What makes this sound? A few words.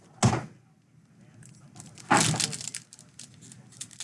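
card pack wrapper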